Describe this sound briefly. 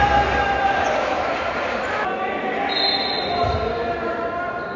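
Volleyball rallies in a large echoing gym: the ball is struck and hits the floor several times, while players and spectators call out and chatter throughout. The sound eases briefly between points.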